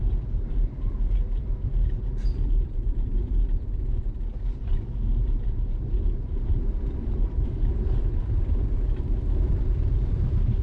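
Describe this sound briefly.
Steady low wind rumble on the camera microphone of a moving bicycle, mixed with tyre and road noise, with scattered clicks and knocks as the bike rattles over the pavement.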